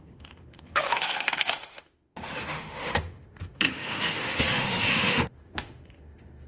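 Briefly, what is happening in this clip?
Kitchen handling sounds in short bursts of scraping and clattering, with sharp clicks and knocks between them.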